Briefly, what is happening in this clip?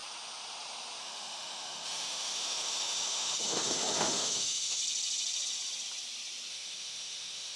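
Outdoor insect buzzing.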